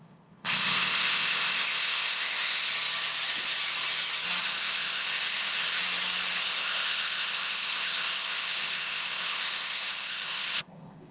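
Handheld DeWalt angle grinder grinding a steel square tube, starting abruptly about half a second in and running steadily with a low hum under the grinding noise, then cutting off shortly before the end.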